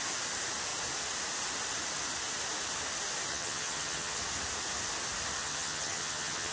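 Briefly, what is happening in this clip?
Mençuna waterfall: a steady, unbroken rush of falling water, an even hiss with no let-up.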